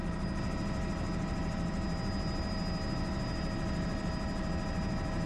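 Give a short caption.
Helicopter in flight, its turbine engine and rotors running steadily and loud, heard from on board: a constant low rotor drone under a layered, unchanging turbine and gearbox whine.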